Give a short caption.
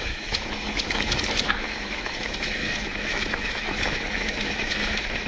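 Mountain bike rolling down a dirt singletrack: a steady rumble of the tyres on the trail with wind on the microphone.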